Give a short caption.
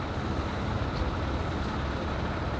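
Steady low rumble of motor vehicle engines, from vehicles idling or passing on the street.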